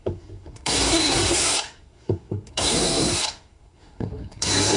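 Power drill run in three short bursts, its motor whining up to speed each time, to enlarge a screw hole in the plastic deck of a kayak. Small knocks fall between the bursts.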